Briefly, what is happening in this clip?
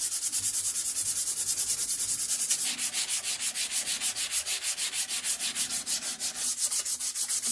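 A strip of sandpaper is pulled rapidly back and forth around a metal tube clamped in a vise, making a quick, even, rhythmic rasp.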